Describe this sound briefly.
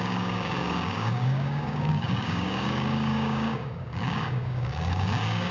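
Modified full-size demolition derby cars' engines revving hard over and over.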